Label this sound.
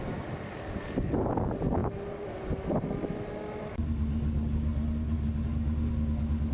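car engine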